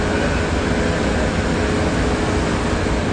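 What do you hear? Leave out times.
Concrete mixer truck's diesel engine running steadily, a constant rumble with a few steady hum tones over it.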